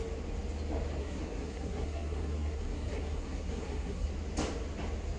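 Sleeper-class passenger coaches of an express rolling slowly past on departure, with a steady low rumble. Sharp clanks come from the wheels just after the start and again about four and a half seconds in.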